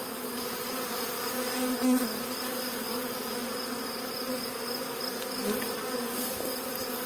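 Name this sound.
bee swarm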